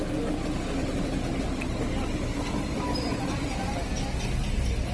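Steady low hum of a car's engine and tyres heard from inside the cabin while driving slowly, with faint street noise.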